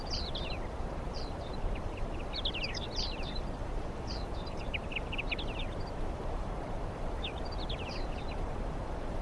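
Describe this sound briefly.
Small songbirds calling throughout: many short, high chirps and quick downward-sweeping notes. Underneath runs a steady low background rumble.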